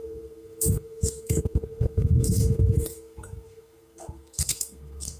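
A cloth dish towel being unfolded and smoothed flat on a table by hand: scattered rustles of fabric and wrapping with light clicks, in short irregular clusters, over a faint steady hum.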